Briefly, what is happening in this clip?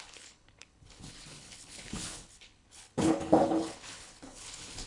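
Cardboard box and packaging being handled while unpacking an electric scooter.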